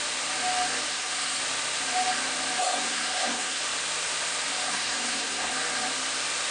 Pipe Cutter - Stereo
Cutting PVC pipes sound similar to drill sound